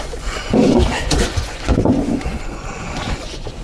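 Knocks and thuds of a landing net and a bull huss being hauled aboard a small fishing boat: a sharp knock right at the start, then several more over the next two seconds.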